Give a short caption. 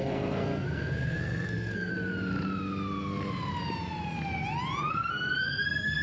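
A procession of motorcycles rumbles past.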